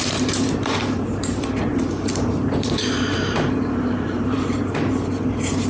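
Glossy trading cards being flipped through by hand: faint scattered clicks as card edges snap past each other, with a short rustling slide about two and a half seconds in.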